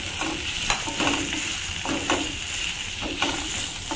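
Chopped onions and garlic sizzling in oil in a stainless steel kadhai on low heat, with a steady hiss. A wooden spatula scrapes and stirs through them about once a second, with one sharper click against the pan about a second in.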